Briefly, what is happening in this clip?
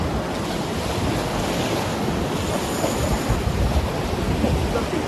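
Sea waves washing against the concrete blocks of a breakwater, with wind buffeting the microphone; a steady, even rush of surf and wind.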